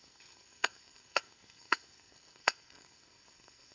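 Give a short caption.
Paintball marker firing: six sharp pops.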